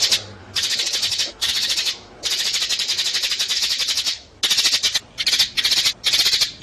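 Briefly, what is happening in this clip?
Sparrows chirping loudly and rapidly in a dense run of high, sharp chirps, broken by a few brief pauses. It is a sparrow lure call, a recording played to draw sparrows into a trap.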